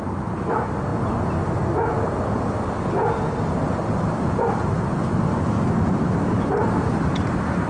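A dog barking, about six short barks spaced a second or more apart, over a steady low noisy rumble.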